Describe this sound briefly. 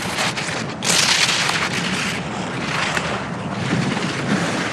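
Alpine racing skis carving giant slalom turns on snow.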